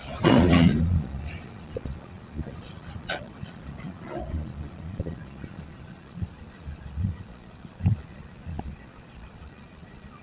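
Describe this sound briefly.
Freight train gondola cars rolling slowly past on the rails: a low, steady rumble with scattered knocks from the wheels and couplers.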